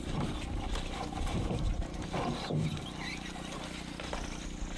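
Footsteps on a dirt trail and knocks from a canoe carried overhead: a few uneven thumps over a steady low hum.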